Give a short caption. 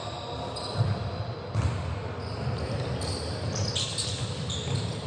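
Basketball game on a hardwood gym floor: the ball bouncing and players' feet thumping, with short high sneaker squeaks, all echoing in the gym.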